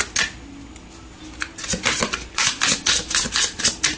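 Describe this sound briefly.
A tarot deck being shuffled by hand.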